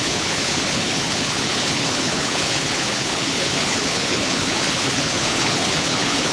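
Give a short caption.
Glacier-fed waterfall plunging through a narrow rock gorge.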